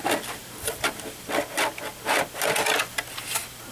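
Handling noise from a plastic RC truck body shell: an irregular run of light clicks and rustles, loudest in a cluster about two and a half to three seconds in.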